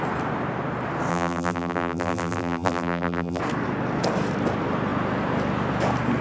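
Street traffic: cars passing, with a steady low hum underneath.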